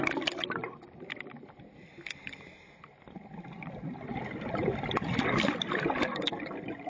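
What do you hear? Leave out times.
Scuba regulator exhaust: a diver exhaling underwater, with bursts of bubbles gurgling past the camera.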